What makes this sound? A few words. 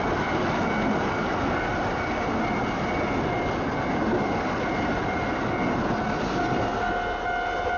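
level crossing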